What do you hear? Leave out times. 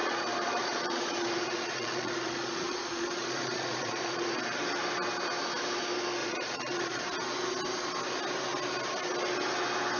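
Hoover Elite upright vacuum cleaner running on carpet, its motor freshly fitted with new bearings, with a steady hum at one pitch over the rush of air. It swells and eases slightly as it is pushed back and forth.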